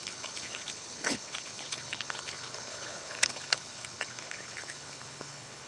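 Cat eating wet tuna from a bowl: irregular wet smacking and chewing clicks, with two sharper clicks a little past halfway. A steady high insect buzz runs behind it.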